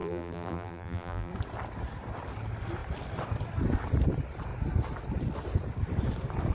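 Wind buffeting a phone's microphone as a low, gusty rumble that swells strongest about halfway through.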